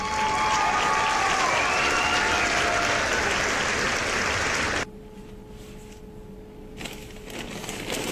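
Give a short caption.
Plastic shipping mailer bag crinkling and rustling in irregular spells as it is handled and opened.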